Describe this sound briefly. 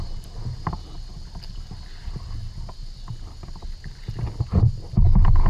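Paddling a folding kayak: the double-bladed paddle dips and splashes and knocks now and then against the boat.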